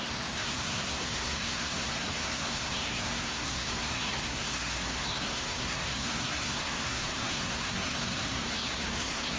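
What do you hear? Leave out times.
Indoor multi-tier artificial rock waterfall fountain splashing steadily: a constant rush of falling water. A few faint short chirps come through now and then.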